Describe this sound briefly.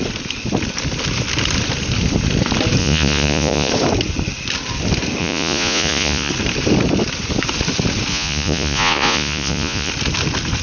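Mountain bike riding fast down a dirt trail covered in dry leaves.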